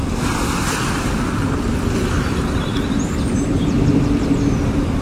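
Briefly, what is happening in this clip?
Surf.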